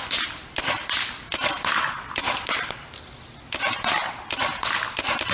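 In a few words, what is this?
paintball gun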